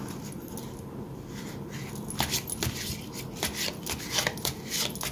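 A deck of stiff heart-shaped cards being shuffled by hand. From about two seconds in there is a run of quick, light flicks and clicks as the cards slide and snap against each other.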